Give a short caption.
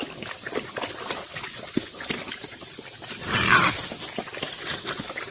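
Farm animals calling on and off in short irregular sounds.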